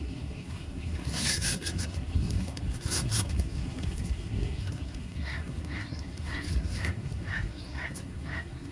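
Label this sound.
boat handling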